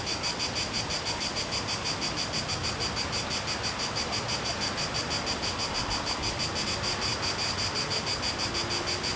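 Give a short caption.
Level-crossing warning bell ringing without pause in rapid, evenly spaced high-pitched strokes, signalling a train on its way while the barriers are down.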